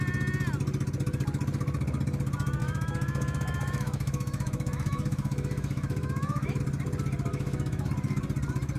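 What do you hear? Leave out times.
Engine of a motorized outrigger boat (bangka) running steadily under way, a constant low drone.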